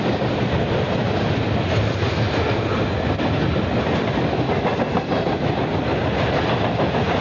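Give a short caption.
Manifest freight train cars rolling past at close range: a steady rumble and clatter of steel wheels on the rails.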